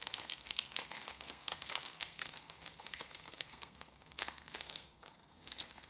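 Foil wrapper of a Pokémon Battle Styles booster pack crinkling with many sharp, irregular crackles as it is torn open and handled.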